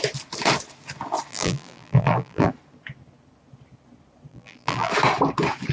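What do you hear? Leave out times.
Trading-card hobby box being torn open and its foil-wrapped packs pulled out and ripped open: repeated tearing and crinkling in irregular bursts.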